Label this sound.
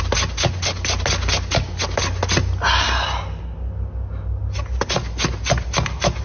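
pressure tester pump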